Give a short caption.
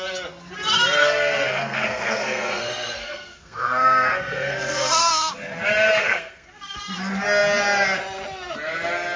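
Young lambs bleating again and again, many wavering calls overlapping one another, as they are held up and dosed with medicine.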